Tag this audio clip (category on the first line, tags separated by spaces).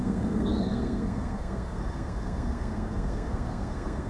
Soundscapes > Nature
phenological-recording field-recording alice-holt-forest raspberry-pi natural-soundscape soundscape nature meadow